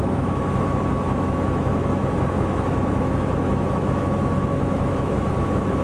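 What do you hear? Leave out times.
A ship's engine running steadily under way, heard on board: a constant low drone with an even throb and a faint steady whine.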